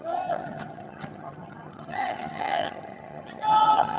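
Players on a football pitch shouting short calls during play, ending with a longer held shout. Two sharp knocks about a second in, between the shouts.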